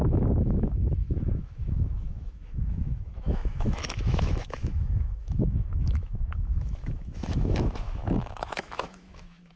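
Footsteps in loose sand under a loud, uneven rumble of wind on the camera microphone, easing off near the end.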